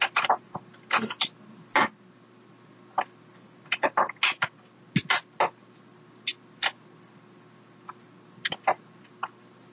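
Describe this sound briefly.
Makeup products and containers being handled and put away: irregular small clicks, knocks and clatters.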